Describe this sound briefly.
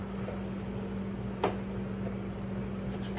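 Scattered light plastic clicks and taps of small rotary-tool accessories being pulled from and pressed into the molded slots of a plastic accessory case.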